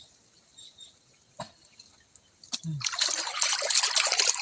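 A hand working through wet mud and shallow water: a couple of faint clicks, then, about three seconds in, a run of wet splashing and squelching.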